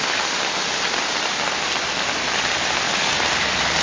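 Steady hiss of water on a flooded road, with a saloon car wading through the floodwater and pushing a wave aside as it passes close by. A low rumble grows stronger in the second half.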